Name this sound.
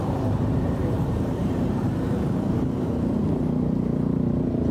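road traffic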